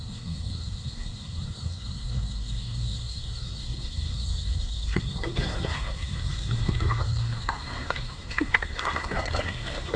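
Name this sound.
kayak paddling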